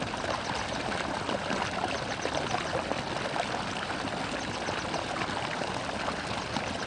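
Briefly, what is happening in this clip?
Steady running water, an even splashing trickle with no break.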